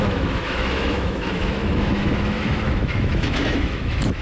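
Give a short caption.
Cat 420F backhoe loader's diesel engine running as the machine drives across the yard, heard through wind buffeting the microphone.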